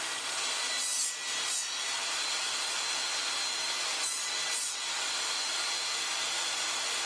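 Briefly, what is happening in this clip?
Table saw running, its blade cutting a pine block in a crosscut sled.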